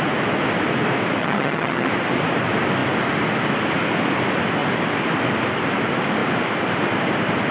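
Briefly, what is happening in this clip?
River water flowing, a steady unbroken noise.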